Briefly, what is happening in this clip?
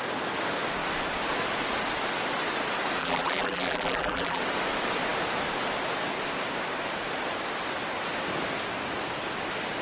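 Ocean surf breaking and washing up the beach: a steady, even rush of waves with no single break standing out.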